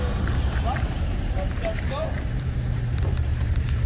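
Outdoor background: a steady low rumble with faint distant voices of people talking.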